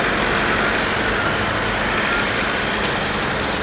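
Steady outdoor engine and traffic noise at a demolition site, with a few faint clicks.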